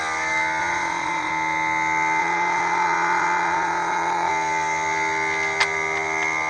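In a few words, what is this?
hum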